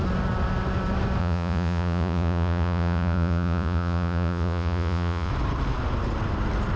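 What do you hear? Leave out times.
Rotax Mini Max 125 cc two-stroke kart engine at racing speed, its pitch falling off and climbing again several times as the kart slows for corners and accelerates out.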